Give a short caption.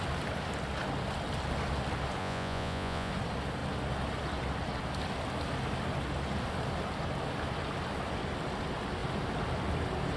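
Steady rushing noise of wind and the flooded Mississippi River's fast-flowing water, even throughout, with no distinct events.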